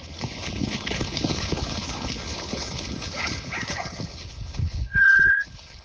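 Sheep and footsteps shuffling and thudding on grass and dry leaves, then one short, high, steady whistle about five seconds in, the loudest sound.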